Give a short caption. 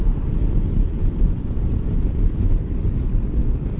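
Kawasaki Versys 650 parallel-twin engine accelerating.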